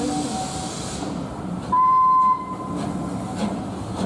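Passenger coaches of a departing steam-hauled train rolling past close by, with a hiss at first. About two seconds in, a loud, steady high-pitched tone rings out for under a second.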